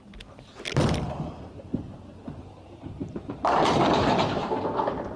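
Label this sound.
bowling ball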